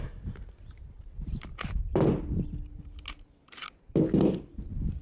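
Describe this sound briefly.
Clicks and clacks of a BB pistol's plastic and metal parts being handled and fitted together.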